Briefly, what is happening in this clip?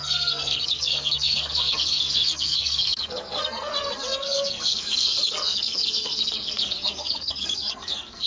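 A brood of chicks peeping continuously in a dense, high chorus of rapid chirps.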